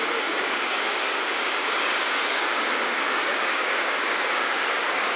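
Heavy rain pouring steadily onto a flooded street, a constant hiss.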